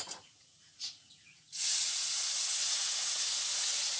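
After two brief clatters, about a second in, lukewarm water is poured onto roasted semolina in a hot non-stick kadhai. It sets off a sudden, loud, steady sizzling hiss as the water hits the hot pan.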